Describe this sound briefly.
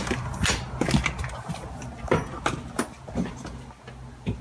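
A door being opened and someone stepping inside onto a hard floor.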